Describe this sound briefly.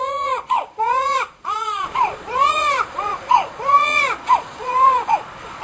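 An infant crying.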